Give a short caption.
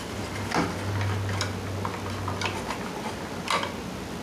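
Scattered small clicks and metallic clinks of hand work on electrical wiring: wires, pliers and a wall receptacle being handled at an outlet box.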